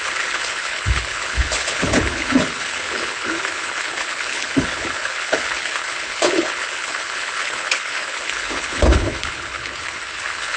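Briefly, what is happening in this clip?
Stir-fried sundae and cabbage sizzling steadily in a frying pan, with scattered knocks and clatters.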